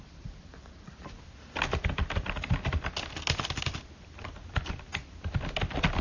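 Typing on a computer keyboard: a quick run of key clicks starting about one and a half seconds in and lasting until near the end.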